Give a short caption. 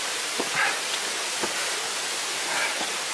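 Steady rushing noise of running water.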